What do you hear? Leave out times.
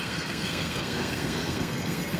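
Intermodal freight train rolling steadily past: a continuous rumble of steel wheels on rail with clicking over the rail joints and thin, high wheel-squeal tones that come and go.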